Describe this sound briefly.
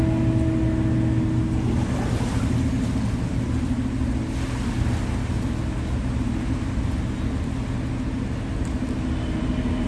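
Large yacht's diesel machinery running at low speed during a slow manoeuvre out of a berth.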